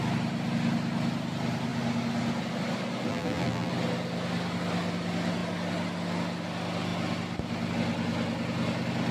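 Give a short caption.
Vibrating coffee-bean sorting screen running: its electric motor and shaking stainless-steel sieve deck give a steady hum under a continuous dense rattle of coffee beans moving over the mesh.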